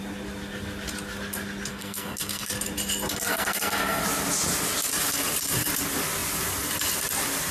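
A plastic pen skittering and clattering across a tiled floor as kittens bat it about, a run of light irregular clicks and taps that is busiest in the middle.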